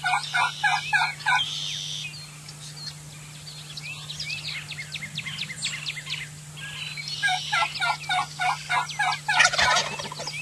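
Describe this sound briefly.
Rio Grande wild turkey gobblers gobbling.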